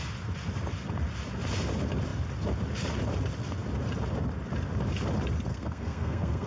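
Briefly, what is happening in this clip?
Storm-force wind buffeting a Hilleberg tent, heard from inside: the fabric flaps and rattles in irregular gusts over a constant low rumble.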